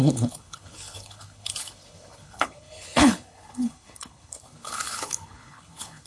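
Biting and chewing crispy fried tofu with a crunchy crust, as scattered crisp crunches and mouth sounds, with a couple of short hums from the eaters.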